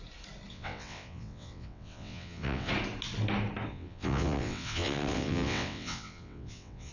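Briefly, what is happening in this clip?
Handling noise from threading fibre optic cable through the entry ports of a GP03Z dome splice closure base: plastic scrapes, rubs and clicks in irregular bursts, with two louder spells of scraping.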